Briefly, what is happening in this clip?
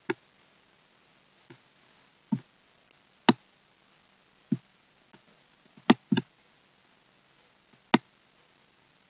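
Computer mouse button clicking: about ten short, sharp clicks at uneven intervals, a couple of them in quick pairs, while zooming in an image viewer.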